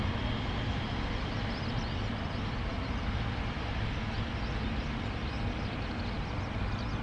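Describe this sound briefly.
Boeing 787-8 jet engines, Rolls-Royce Trent 1000s, running at idle on the ground: a steady rumble and hiss.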